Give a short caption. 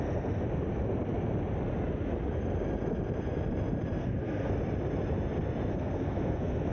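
DIY belt-drive electric mountainboard riding on asphalt: a steady low rumble of its big off-road tyres on the road mixed with wind buffeting the microphone.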